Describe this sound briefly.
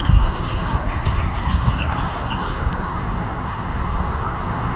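Small birds chirping and singing in woodland, many short calls over a faint steady low hum.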